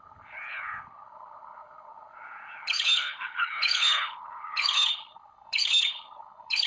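Wedge-tailed eaglets calling: two short, whining calls, then about halfway through five louder, sharper calls about a second apart.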